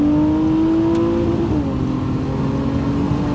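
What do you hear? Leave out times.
Honda Accord's 3.5-litre V6 idling with a steady low hum.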